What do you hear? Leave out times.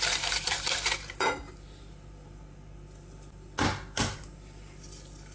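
A wire whisk beating melted butter and sugar in a ceramic bowl: a fast run of ticks against the bowl.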